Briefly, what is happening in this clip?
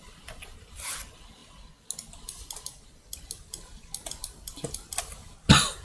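Irregular clicking of a computer mouse and keyboard keys at a desk.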